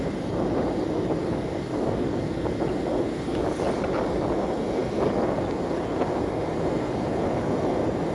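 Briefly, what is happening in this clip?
Steady wind rush over the microphone of a motorcycle cruising at about 40 km/h, with road and engine noise underneath.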